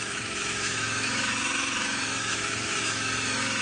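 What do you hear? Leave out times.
Drill running steadily with a sharpening-stone attachment, the stone grinding along the steel edge of a lawnmower blade held in a vise as it is sharpened from the back side.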